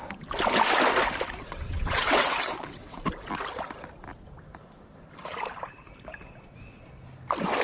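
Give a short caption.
Creek water splashing and sloshing around a person's legs as he wades in, in irregular surges.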